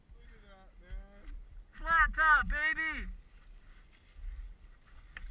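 A man's voice: faint words about a second in, then three short, loud syllables about two seconds in.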